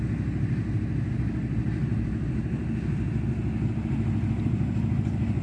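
An engine running steadily at idle, a low even rumble that does not change.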